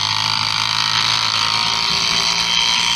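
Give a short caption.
Small electric motor spinning up the steel flywheel of a gyroscopic motorcycle-stability model.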